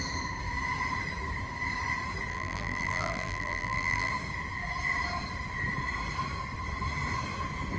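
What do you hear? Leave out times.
Coal train hopper wagons rolling steadily past with a continuous high-pitched wheel squeal over the low rumble of wheels on the rails.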